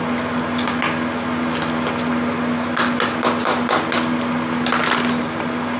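Cat eating from a plastic bowl: two sharp clicks about half a second in, then a quick run of about six crunching clicks near the middle and a softer cluster a second later, over a steady low hum.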